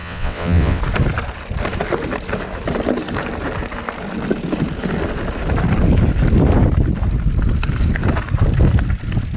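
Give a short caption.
Mountain bike riding over rough, stony ground: tyre noise and the bike rattling, with wind buffeting the microphone.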